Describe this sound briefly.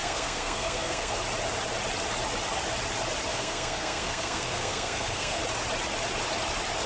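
Water falling and splashing down a rock face, a steady, unchanging rush.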